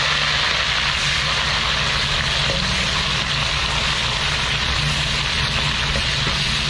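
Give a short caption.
Sliced onions sizzling in hot oil in an aluminium wok, a steady frying hiss, while a metal ladle stirs them.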